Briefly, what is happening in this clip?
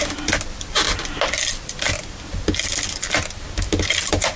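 Irregular light clicks and short scrapes of a plastic adhesive tape runner being pressed and drawn across a small piece of folded cardstock on a craft mat.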